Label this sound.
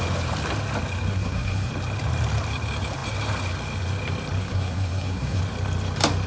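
outboard motor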